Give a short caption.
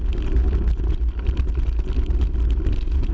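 Mountain bike riding over a gravel track: a loud, steady low rumble of wind on the microphone mixed with the tyres rolling over the gravel.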